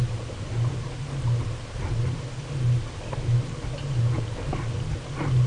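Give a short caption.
Wind buffeting the microphone of a kayak-mounted action camera.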